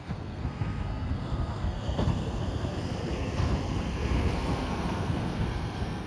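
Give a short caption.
Sea surf washing onto a sandy beach.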